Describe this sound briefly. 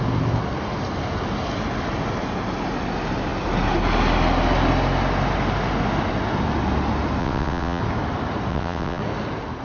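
Heavy diesel trucks and cars passing one after another on a wet road: engines running under a constant hiss of tyres on wet tarmac, swelling and fading with each pass.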